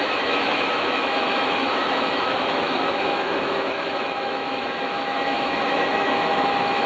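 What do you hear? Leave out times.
Jet airliner machinery at the gate.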